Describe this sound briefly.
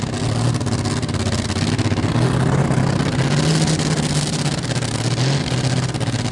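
Modified pulling tractor's naturally aspirated Continental V12 engine running hard under full load as it drags the weight-transfer sledge. It is a loud, steady engine note that wavers a little in pitch.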